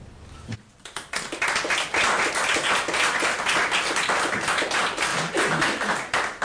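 Small audience applauding, starting about half a second in and dying away near the end.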